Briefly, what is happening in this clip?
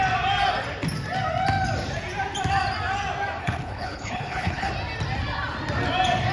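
A basketball bouncing on a hardwood gym floor during play, irregular dribbles and thuds, with indistinct voices echoing in the large gym.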